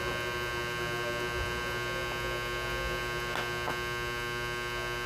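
Steady electrical mains hum, with two small sharp clicks close together about three seconds in, as steel tweezers handle the watch's stem and crown.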